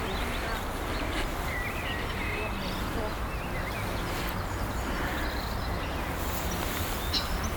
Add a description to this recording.
Thursday March 19th 2020. San Salvario district Turin, to Valentino, walking on the right side of Po river and back, nine days after emergency disposition due to the epidemic of COVID19. Start at 6:29 p.m. end at 7:15 p.m. duration of recording 46’08”. Local sunset time 06:43 p.m. The entire path is associated with a synchronized GPS track recorded in the (kmz, kml, gpx) files downloadable here: